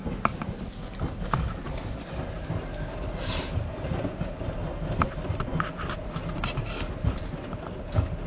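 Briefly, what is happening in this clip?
AEG Lavamat front-loading washing machine in its main wash: the drum turning over with a steady motor hum while wet laundry tumbles and sloshes, with scattered clicks and knocks and a couple of brief hisses.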